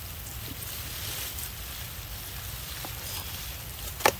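Steady low rumble of wind buffeting the microphone, with two sharp clicks in quick succession near the end.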